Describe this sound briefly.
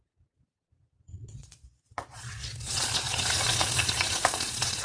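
Hot ghee tempering of cumin seeds, urad dal, curry leaves and chillies poured onto curd rice, sizzling with scattered pops and crackles.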